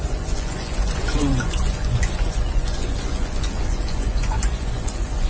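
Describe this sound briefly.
Water dripping and splashing from a plastic mesh basket dipped into a shallow concrete crayfish tank, with scattered light clicks over a steady low hum.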